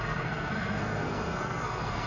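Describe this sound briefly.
Wood-Mizer LT35 bandsaw mill's diesel engine running steadily with the band blade sawing through a small cherry log.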